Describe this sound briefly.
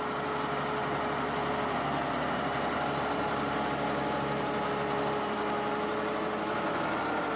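John Deere 7R 330 tractor's six-cylinder diesel engine working steadily under load, pulling a Kverneland plough through the ground.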